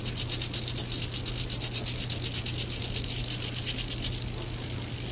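Small SG90 hobby servo stepping its shaft round in small increments, a faint, quick, even ticking that stops about four and a half seconds in as the servo reaches the end of its travel.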